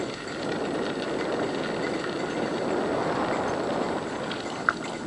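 Mountain bike riding fast along a dirt forest trail: a steady rolling noise of tyres and bike, with one sharp click about four and a half seconds in.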